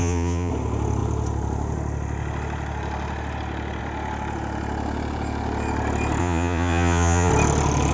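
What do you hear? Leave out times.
Massey Ferguson tractor's diesel engine running steadily as the tractor drives over heaps of paddy straw, treading out the rice grain.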